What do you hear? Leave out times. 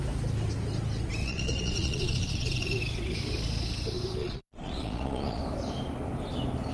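Birds calling outdoors over a steady low rumble.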